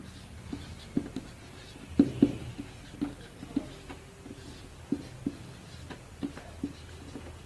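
Marker pen writing figures on a white surface: a string of short, quiet pen strokes and taps, irregularly spaced.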